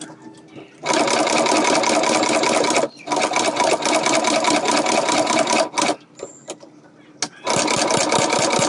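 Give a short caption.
Long-arm shoe-repair sewing machine stitching through a bag's handle strap.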